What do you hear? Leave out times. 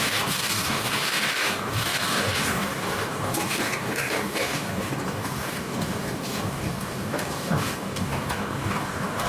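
Calico cat grooming itself close to the microphone.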